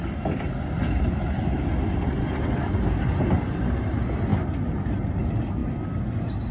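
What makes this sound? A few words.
tram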